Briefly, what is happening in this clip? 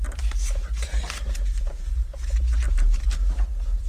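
Scattered metal clinks and knocks with rustling as a ball joint press and its adapters are handled and lined up on a pivot arm bushing.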